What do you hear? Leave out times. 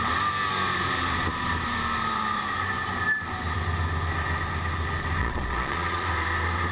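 Porsche 935's turbocharged flat-six racing engine heard from inside the cockpit, pulling through the gears on track, its pitch rising and falling with the revs.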